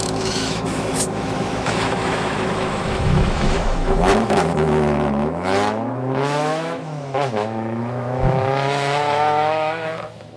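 Rally car engine revving hard under acceleration: the pitch climbs, drops at a gear change and climbs again, loudest about three to five seconds in, then fades near the end.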